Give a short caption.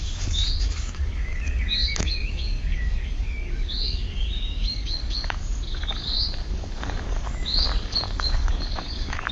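Songbirds singing in woodland trees.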